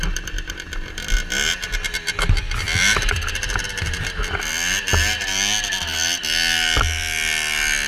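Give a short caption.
Wind rumble and scattered knocks.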